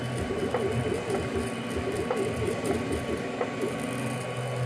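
Ender 3 3D printer's stepper motors whining in quick rising and falling pitches as the print head traces the curved first-layer outlines, over the steady hum of its fans. Three sharp ticks come at about one-and-a-half-second intervals.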